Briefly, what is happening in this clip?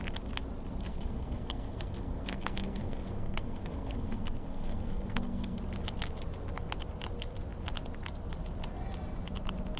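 Gray squirrel eating peanuts close up: a quick, irregular run of sharp crunching clicks over a steady low rumble.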